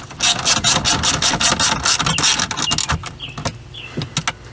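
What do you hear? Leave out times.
Hand ratchet clicking rapidly in two long spells while fasteners in the console around the shifter are run in. Knocks and clicks of plastic centre-console trim being handled come between the spells.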